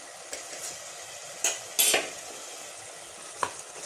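Tomato-and-spice gravy sizzling and bubbling in oil in a pot as it fries down. A spoon knocks and scrapes against the pan a few times, loudest about two seconds in.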